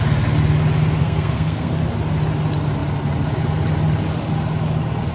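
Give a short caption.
Steady low hum of an engine running, slowly fading, with a thin, steady high-pitched whine above it.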